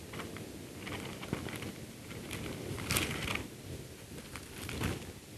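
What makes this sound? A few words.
book pages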